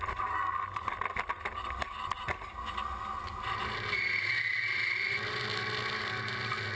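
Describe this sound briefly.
Field running noise of a John Deere 7810 tractor pulling an 11-row anhydrous ammonia toolbar with Yetter Magnum row units through the soil: a steady drone with irregular rattles and knocks from the toolbar.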